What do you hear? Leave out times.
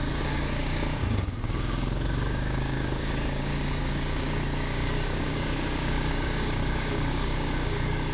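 Honda quad bike (ATV) engine running steadily as it is ridden off, freshly started after standing unused for a while.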